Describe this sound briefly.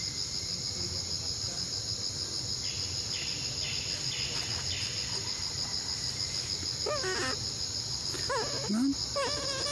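Steady, high-pitched chorus of insects with a fast, even pulse, from the surrounding forest.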